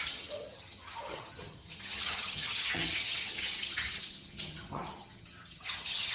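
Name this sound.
running water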